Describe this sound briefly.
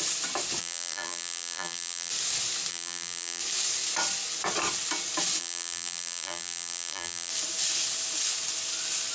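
Chicken and vegetables sizzling in a frying pan on a gas stove while a plastic spatula stirs them, with scattered clicks and knocks of the spatula against the pan.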